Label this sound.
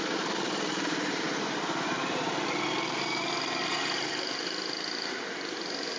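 engine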